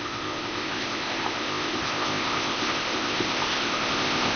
Sound effects > Natural elements and explosions
Recording of a late night rain shower from my condo's deck. The beginning has light rain hitting the deck and nearby trees. Some sounds of water dripping in a nearby gutter can also be heard. The rain does eventually intensify so the sounds are just rain hitting the deck and the trees. Recorded with a Zoom H6 Essential Edited in AVS Audio Editor software.